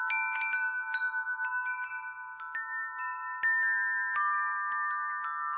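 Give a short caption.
Wind chimes ringing: irregular strikes of several pitched tones that ring on and overlap.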